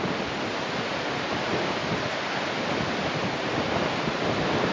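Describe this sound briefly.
Strong, unceasing wind blowing against the microphone: a continuous rushing noise that flutters slightly in strength.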